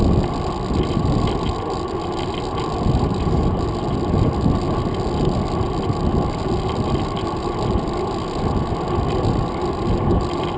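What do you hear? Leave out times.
Wind buffeting the microphone of a handlebar-mounted camera on a moving mountain bike, with tyre and road rumble. The sound is a loud, low rush that swells and dips in gusts.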